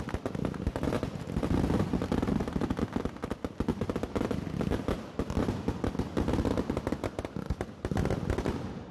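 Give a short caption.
Consumer fireworks cake firing from the ground.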